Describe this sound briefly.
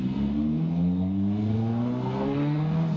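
Heavily tuned Mitsubishi Lancer Evolution's turbocharged four-cylinder engine, heard from inside the cabin.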